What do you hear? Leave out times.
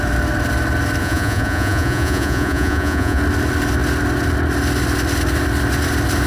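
Small off-road vehicle engine running steadily while driving through snow, over a constant rush of wind and snow noise.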